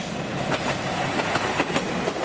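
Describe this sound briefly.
A three-car JR Shikoku 2700 series diesel railcar train approaches, its engines running with a steady tone.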